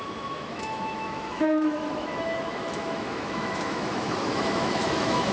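A locomotive horn gives one short blast about one and a half seconds in. Behind it the running noise of a train at the station grows louder toward the end.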